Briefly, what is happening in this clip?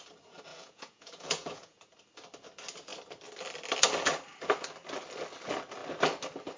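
Plastic toy packaging being handled and its tape pulled off.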